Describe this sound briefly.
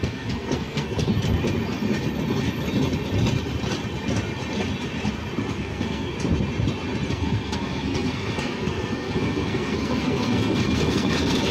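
Rajdhani Express passenger coaches rolling past, a steady rumble with the wheels clicking over the rail joints.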